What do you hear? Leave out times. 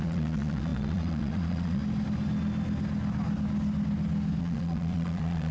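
Lamborghini Huracán STO's naturally aspirated V10 running steadily at low revs as the car creeps along at walking pace, a deep, even drone with no revving.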